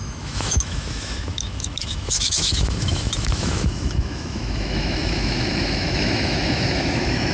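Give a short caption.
A few sharp metallic clicks and knocks.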